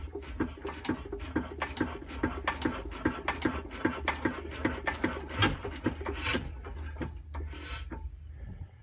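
Imperial Super Diesel single-cylinder hit-and-miss engine being turned over by hand at the flywheel, not yet firing: a fast, even clicking of about four clicks a second that stops about six seconds in.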